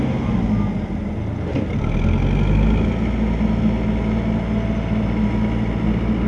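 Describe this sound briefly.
Backhoe loader's diesel engine running as it works.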